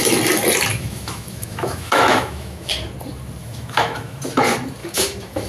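Tap water pouring into a plastic bucket, cutting off about half a second in, followed by several sharp knocks and clunks as the plastic bucket is handled and carried.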